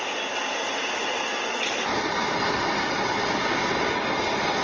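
Loud, steady rushing mechanical noise that turns deeper about two seconds in.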